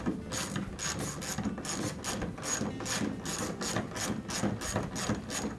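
3/8-inch socket ratchet clicking as its handle is swung back and forth, loosening the bolts of a refrigerator's top door hinge. The pawl clicks come in quick runs, several a second.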